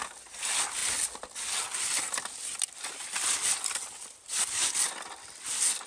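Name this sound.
berry picker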